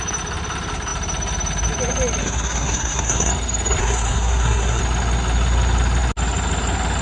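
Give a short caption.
John Deere 5210 tractor's diesel engine working hard under heavy load as it strains to drag a stuck, loaded trolley on a chain.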